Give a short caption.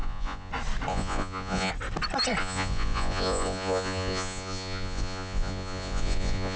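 German Shepherd panting while it digs in loose sand.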